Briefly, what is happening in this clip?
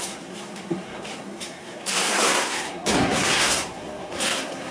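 Aluminium foil crinkling and rustling over a roasting tin being handled in oven gloves.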